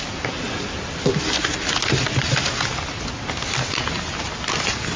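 Near-quiet pause filled with faint, irregular clicks and rustles from a seated congregation in a large church.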